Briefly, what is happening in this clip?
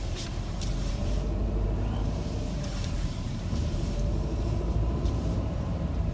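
Car driving slowly: a steady low rumble of engine and tyres on the road, with a faint engine hum that rises and falls in pitch and a few light knocks.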